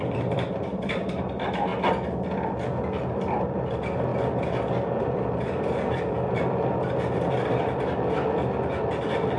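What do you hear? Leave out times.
Cello bowed into a dense, grainy, scraping sound, with steady low tones running underneath.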